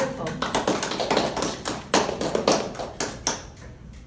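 A small audience applauding after a solo violin piece: irregular, overlapping hand claps for about three and a half seconds, with voices mixed in, stopping shortly before the end.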